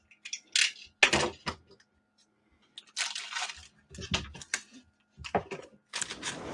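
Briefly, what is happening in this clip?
Plastic wrappers of 2021 Donruss baseball card packs crinkling in a series of short bursts as the packs are handled.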